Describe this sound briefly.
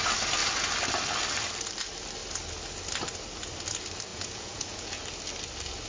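Egg-dipped gimbap slices sizzling as they fry in a frying pan, with scattered light ticks and pops.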